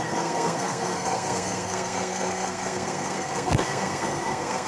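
Electric countertop blender running steadily, blending meat and rice. There is one sharp knock about three-quarters of the way through.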